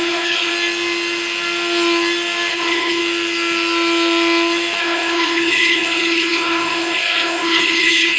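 Handheld rotary tool with a grinding-stone bit, running at a constant speed with a steady whine as it grinds a hole wider in a 3D-printed plastic skull model.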